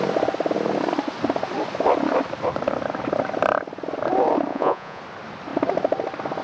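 Southern elephant seals calling: rapid, pulsed, throbbing calls at the start and again near the end, with shorter gurgling calls in between.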